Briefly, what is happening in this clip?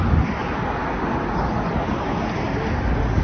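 Downtown street traffic noise: a steady wash of passing cars.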